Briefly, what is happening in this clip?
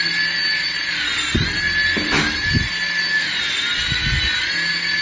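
Toy RC helicopter's small electric motors and twin stacked rotors whining at a high pitch.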